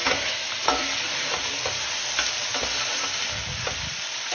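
Beef pieces and onions frying in oil in a stainless steel pot, a steady sizzle. A slotted steel spoon stirs them, clinking and scraping against the pot several times.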